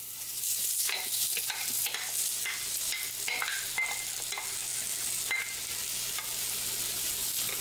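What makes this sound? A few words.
frying pan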